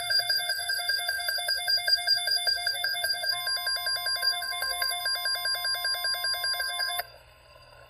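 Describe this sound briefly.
Midland NOAA weather radio alert for a tornado watch. The tail of a steady data tone comes first.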